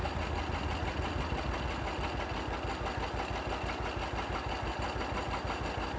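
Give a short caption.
1936 John Deere D's two-cylinder engine running steadily with an even, rapid beat of firing pulses.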